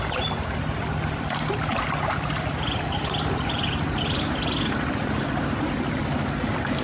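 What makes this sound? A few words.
splashing water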